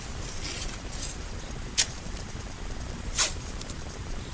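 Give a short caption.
White athletic tape being torn into strips by hand.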